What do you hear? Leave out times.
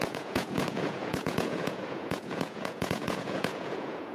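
A long string of handmade firecrackers on a fast fuse going off: rapid, irregular bangs that come in several bursts with brief lulls between them.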